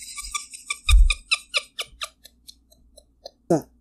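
A woman's breathy laughter: a quick run of short puffs that slows and fades away, with a low thump about a second in and a short falling voiced sound near the end.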